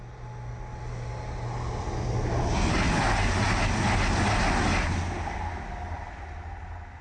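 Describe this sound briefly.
Express passenger train passing at speed.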